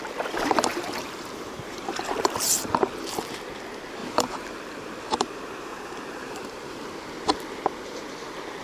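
Steady rush of a shallow river, with scattered clicks and a brief swish near the middle from fly line being handled and cast.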